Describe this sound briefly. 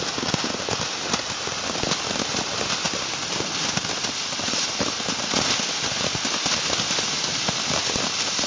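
Weco Chrysanthemen Class 2 ground fountain burning.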